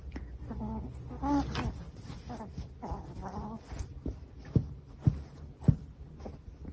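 A Yorkshire terrier makes short whining, grunting sounds as it squirms about in a plush pet bed. Later come three sharp clicks.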